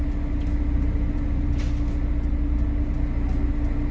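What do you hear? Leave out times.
Mobile crane's diesel engine running under load as the boom works.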